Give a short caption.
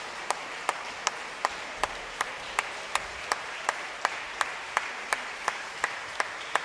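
Concert-hall audience applauding.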